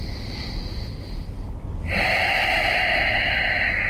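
A man breathing audibly close to the microphone while holding a yoga stretch: a faint breath, then a louder, longer breath starting about two seconds in.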